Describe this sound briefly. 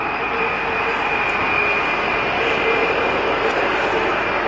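Air France Airbus A320's CFM56 turbofan engines at taxi power: a steady jet hum with a high whine, growing slightly louder.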